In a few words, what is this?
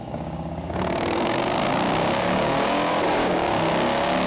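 motorcycle engine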